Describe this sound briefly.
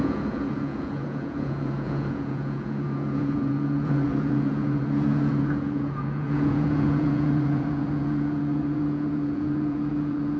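JR 209 series electric train motor car running at a steady speed, heard from inside the carriage: a steady motor hum over rumbling wheel and rail noise.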